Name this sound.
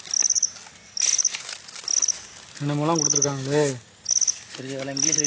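cricket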